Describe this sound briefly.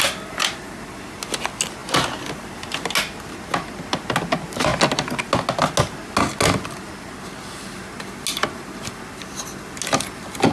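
Hard plastic clicks and clacks as the Ninja Creami's outer bowl is twisted to unlock and lifted off the machine and its lid is taken off.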